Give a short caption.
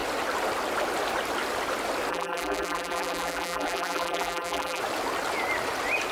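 Shallow, rocky forest stream rushing over stones: a steady, even rush of water.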